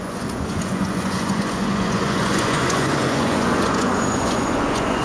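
A road vehicle's engine running with a steady low hum over a rushing noise, getting louder about a second in.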